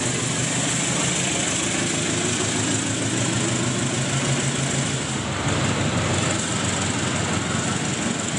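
Diesel-electric locomotive's engine running as it moves past close by. About five seconds in, its engine sound gives way to the steady rolling rumble of passenger coaches going by on the rails.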